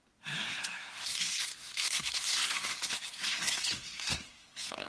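A stack of paper documents rustling and crinkling as gloved hands leaf through it, starting about half a second in, with a few sharper flaps of paper near the end.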